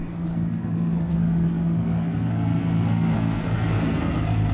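Steady engine drone from an unseen motor, its pitch dropping a little about halfway through, with a few faint clicks.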